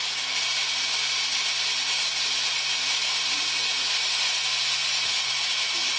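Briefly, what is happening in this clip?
TRAUB TNL18 sliding-headstock CNC lathe machining a brass part: a steady mechanical whir of the spindle and tools with a hiss of cutting.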